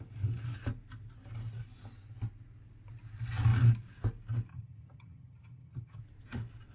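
A plug-in circuit-board module being worked into a card-cage slot: scattered light clicks and ticks as the board edge and connector catch, with a louder scrape about halfway through.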